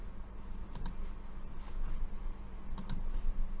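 Computer mouse clicks: a quick double click about a second in and another about three seconds in, over a faint steady low hum.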